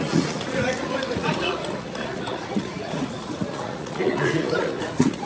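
Indistinct voices of people talking, with irregular clacks and knocks of inline skates on a wooden rink floor as skaters move about close by.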